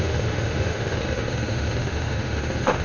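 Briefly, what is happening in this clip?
A motorcycle engine running steadily in the background, a little noisy.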